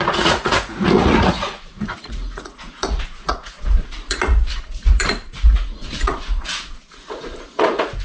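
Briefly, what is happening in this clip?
Kitchen prep sounds: irregular clinks, taps and knocks of dishes and utensils on a counter and cutting board as a ramekin of shredded cabbage is mixed, with a few brief rustling hisses.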